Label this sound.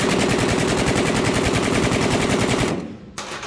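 assault rifle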